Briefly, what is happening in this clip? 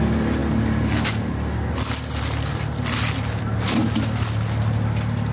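A steady low motor hum runs throughout, with a few short crinkles of a plastic bag as live eels are handled inside it.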